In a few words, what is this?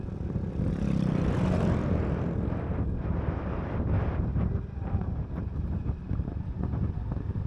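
motorcycle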